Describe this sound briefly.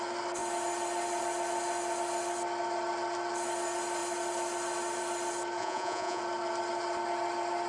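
Simulated CNC lathe sound from a lathe simulator app: a steady machine whine with a high hiss that comes and goes as the tool cuts.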